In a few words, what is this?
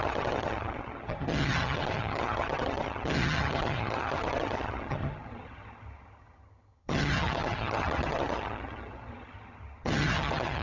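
fireworks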